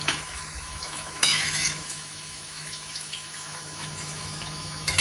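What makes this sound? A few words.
paper towel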